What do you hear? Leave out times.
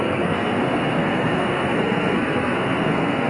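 Small pressurized alcohol jet stove burning methanol under a steel mug of water, its flame making a steady, even rushing hiss with the stove at full pressure.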